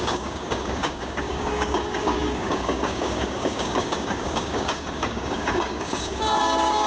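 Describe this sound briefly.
Tank cars of a freight train rolling past close by, wheels clacking over the rail joints.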